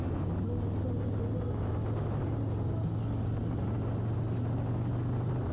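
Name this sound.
motorcycle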